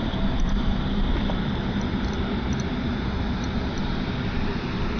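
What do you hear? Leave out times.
Steady low hum of a distant engine under outdoor background noise.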